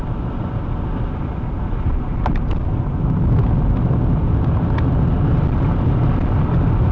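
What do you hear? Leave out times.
Road noise inside a moving car.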